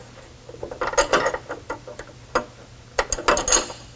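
Light metallic clicks and taps as bolts are dropped down through a steel plate into a running-board mounting bracket. They come in two clusters, about a second in and again near the end, where they are loudest.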